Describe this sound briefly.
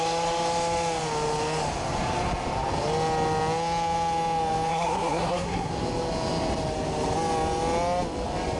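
A small racing motorcycle's engine heard from on board, revving up and dropping back several times as it accelerates and changes gear.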